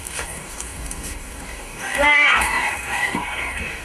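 A rooster crowing once, starting about two seconds in. The call rises and falls, then trails off in a long fading final note.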